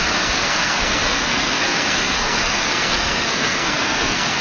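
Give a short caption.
Steady rush of flowing river water, an even, unbroken noise.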